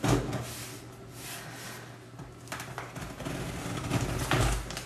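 Scissor blade scraping and slitting packing tape on a cardboard box, in several short scratchy strokes, over a steady low hum.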